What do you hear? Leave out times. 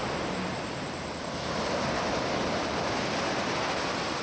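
Ocean surf washing onto the shore.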